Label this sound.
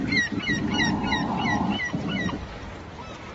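bird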